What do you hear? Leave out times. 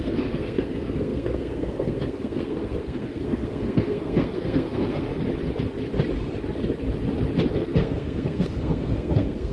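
Passenger train running along the track: a steady low rumble of wheels on rails with scattered sharp clicks and clacks, heard from beside the moving coach.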